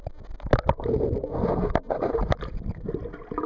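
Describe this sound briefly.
Muffled rushing and gurgling of water picked up by a waterproof camcorder's microphone held underwater, with a few sharp clicks.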